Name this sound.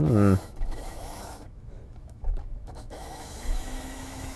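model train motor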